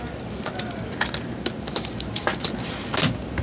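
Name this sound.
hands handling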